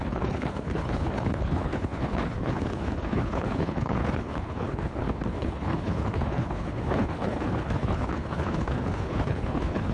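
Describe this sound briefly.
Imbera glass-door beverage cooler's refrigeration unit, compressor and condenser fan, running as a steady, dense, low noise with no clear tone.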